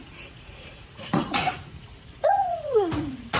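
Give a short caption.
Sharp clinks and knocks of a metal utensil against a stainless skillet and cutting board while diced vegetables are added to onions cooking in butter, with a faint sizzle underneath.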